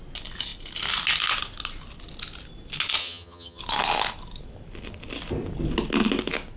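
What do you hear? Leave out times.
A crisp, waffle-shaped snack being bitten and chewed.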